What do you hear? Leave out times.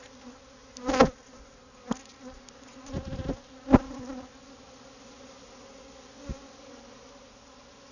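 A colony of honey bees buzzing steadily around their nest in a wall cavity, a dense low hum, agitated at being disturbed.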